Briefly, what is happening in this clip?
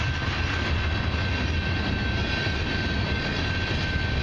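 Loaded crude oil tank cars of a long freight train rolling past, a steady rumble of wheels on rail at an even level, with a steady high tone running over it.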